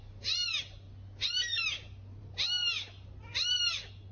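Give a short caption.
Very young kitten mewing repeatedly.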